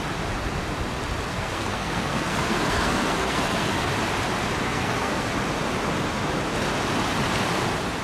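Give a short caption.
Wind and river waves.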